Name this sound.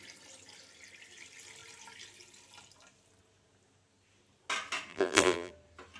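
cooking pot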